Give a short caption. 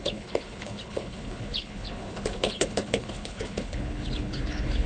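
Hens clucking in a quick run of short notes, with small birds chirping high and brief now and then.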